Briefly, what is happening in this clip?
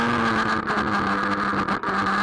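Traxxas Nitro Rustler's small two-stroke nitro engine running close to the on-board camera. Its pitch rises and falls with the throttle, with a few knocks from the bumpy ride.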